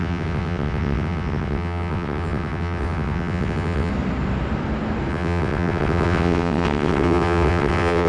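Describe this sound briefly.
Car engine and road noise heard from inside the cabin while driving in slow city traffic, a steady low rumble. Other vehicles pass with swells of noise.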